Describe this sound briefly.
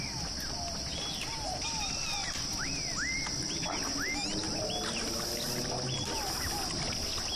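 Many small birds chirping in quick short calls over a steady high-pitched hiss, with a few soft clicks.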